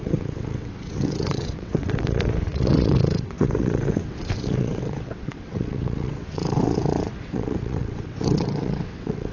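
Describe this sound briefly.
Domestic cat purring close to the microphone while its head is scratched.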